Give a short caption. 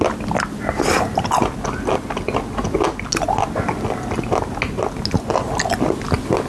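Close-miked biting and chewing of glossy-coated wild raspberries on a skewer.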